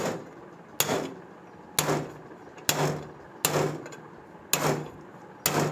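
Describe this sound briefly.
Hammer blows on a steel drift pin (an old CG125 connecting-rod crank pin) driving a 6203 ball bearing into its bore in an aluminium motorcycle engine case half.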